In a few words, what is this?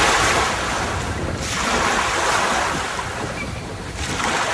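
ocean waves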